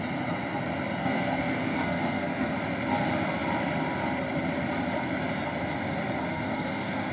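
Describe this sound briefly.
Simran 676 self-propelled combine harvester running steadily as it cuts and threshes standing wheat: a continuous mechanical drone of engine and threshing machinery with faint steady whining tones.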